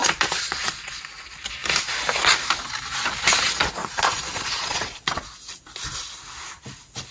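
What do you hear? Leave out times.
Desk study sounds: a pen scratching across paper and sheets of paper being handled.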